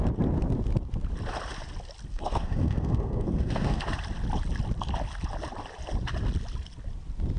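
Heavy wind rumble on the microphone, with a hooked bass splashing and thrashing at the water's surface in short bursts during the fight.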